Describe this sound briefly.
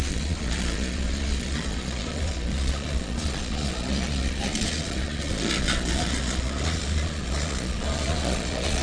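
Freight train boxcars and covered hoppers rolling past at close range: a steady low rumble of wheels on rail, with a few sharp clanks from the cars.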